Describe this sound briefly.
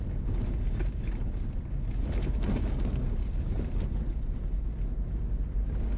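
Vehicle driving on a gravel road.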